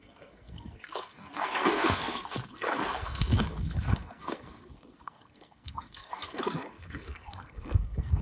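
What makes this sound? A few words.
water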